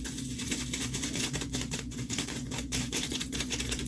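Rapid, irregular light clicks and taps of a diamond painting drill pen pressing small resin drills onto the canvas, over a faint steady hum.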